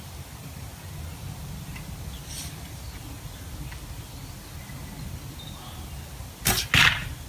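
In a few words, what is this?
bow and arrow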